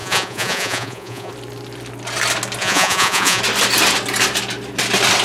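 Aluminium foil crinkling and rustling as it is peeled back off a hot glass baking dish, in two spells of crackly rustling with a short lull between, over a faint steady low hum.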